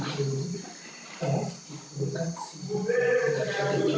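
Indistinct voices talking in a room, too unclear to make out as words, with a longer drawn-out voiced sound near the end.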